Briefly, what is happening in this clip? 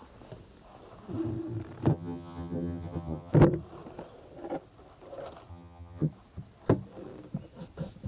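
Steady high-pitched drone of an insect chorus from the riverbank, with scattered sharp knocks against the wooden boat as gear and fish are handled.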